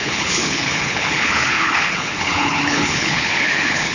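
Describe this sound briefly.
Small automatic paper core cutting machine running.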